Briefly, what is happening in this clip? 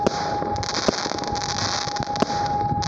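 A fireworks cake firing shot after shot.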